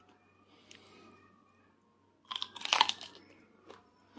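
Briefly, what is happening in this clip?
A person chewing and biting food close to the microphone: irregular small crunches and mouth clicks.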